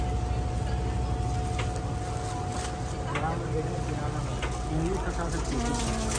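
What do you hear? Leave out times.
Tour boat's motor running steadily, a low rumble with a steady whine over it, against a wash of water noise.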